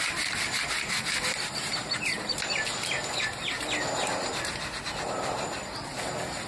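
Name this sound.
scraping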